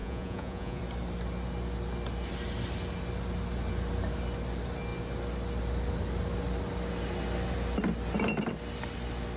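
Steady low machine hum in the background. About eight seconds in comes a brief cluster of metal clinks and knocks as a wire hook and an aluminum casting are handled in a tub of paint stripper.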